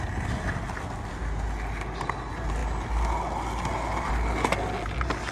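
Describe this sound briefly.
Skateboard wheels rolling on concrete, a steady rough grind, with a few sharp clacks from the board.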